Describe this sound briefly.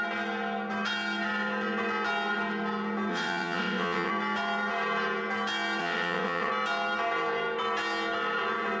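Church bells ringing a continuous peal, stroke after stroke with the tones overlapping and sustaining, at an even level throughout.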